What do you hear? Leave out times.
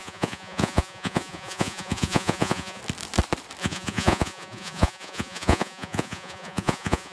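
A fireworks display.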